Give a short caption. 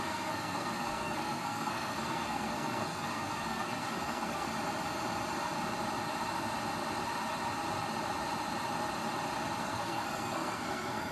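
Handheld gas torch burning with a steady hiss, its flame held on a seized driveshaft joint to heat it and free it.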